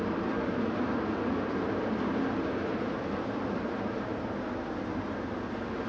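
Steady drone of a docked car ferry's engines and machinery running.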